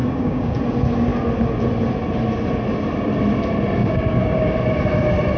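Seoul Metro Line 3 subway train pulling into an underground station behind platform screen doors: a steady rumble of wheels on rail with a few sharp clicks. A motor whine drifts slightly lower, and a higher whine grows near the end as the train passes the doors.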